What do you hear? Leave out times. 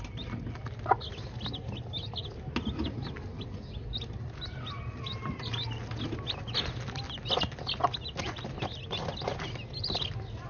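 Baby chicks peeping in many short high calls, with a hen clucking among them, and sharp taps of beaks pecking at grain.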